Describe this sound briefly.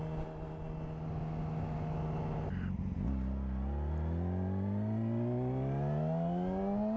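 2017 Yamaha R6's 600 cc inline-four engine accelerating through the gears.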